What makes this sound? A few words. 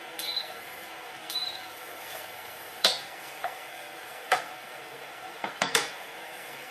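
wooden spoon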